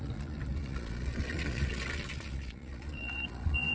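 Linde forklift driving, its running noise steady and low. Near the end its warning beeper starts: two short, high beeps about half a second apart.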